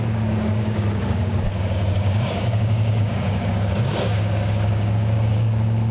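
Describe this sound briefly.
Off-road Jeep's engine running steadily under load while the vehicle drives along a muddy trail.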